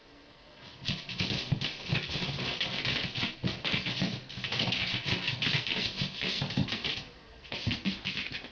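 A cat's paws and claws pattering and scrabbling on carpet as it chases a spot of light, in quick runs with short pauses.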